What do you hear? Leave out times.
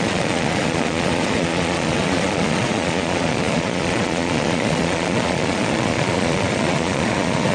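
River in high flow rushing over rocky rapids: a steady rush of whitewater that does not let up.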